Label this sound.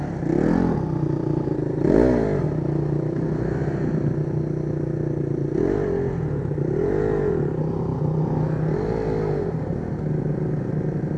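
dirt bike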